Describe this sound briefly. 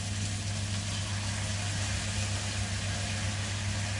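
Spaghetti and shrimp sizzling in a hot nonstick wok, stirred and tossed with a spatula, with a few knocks of the spatula against the pan.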